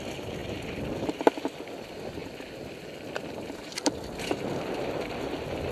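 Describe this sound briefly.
Mountain bike riding down a loose, rocky dirt trail: tyres crunching over gravel and the bike rattling.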